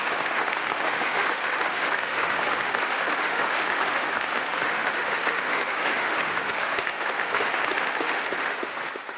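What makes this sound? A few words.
applause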